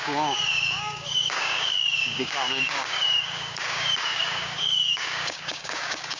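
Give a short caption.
Airsoft gunfire.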